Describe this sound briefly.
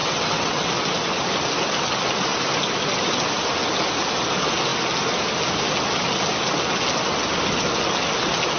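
Steady rain falling: an even, unbroken hiss with no thunder or single drops standing out.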